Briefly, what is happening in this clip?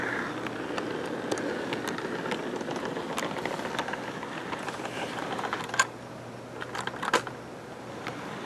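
Model Amtrak bilevel passenger cars rolling past on the track: a steady rolling noise of wheels on rails with frequent sharp clicks as the wheels cross the rail joints.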